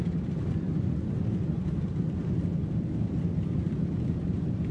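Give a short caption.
Steady cabin rumble of a Boeing 747-400 taxiing on the ground, its Rolls-Royce RB211 engines running at low power, heard from inside the passenger cabin.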